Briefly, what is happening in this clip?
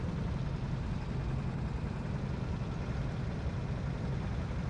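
Go-kart engines idling on the starting grid: a steady, low engine sound from the kart underneath, with the karts around it also idling.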